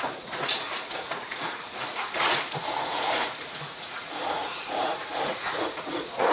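Razor plane shaving a bevel along the leading edge of a balsa glider wing: a run of short scraping strokes, with one longer stroke about two and a half seconds in.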